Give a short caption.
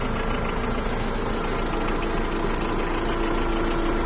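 Farm tractor's diesel engine running steadily, heard from inside its cab while the front loader lifts and dumps grain.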